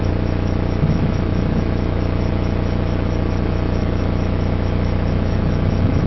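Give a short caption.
Steady electrical hum and hiss from a sound system, with a faint, fast, regular high-pitched pulsing on top.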